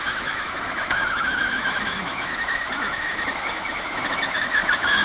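Tamiya Mad Bull RC buggy's electric motor whining as it drives over grass, the pitch wavering up and down with the throttle, over a steady hiss.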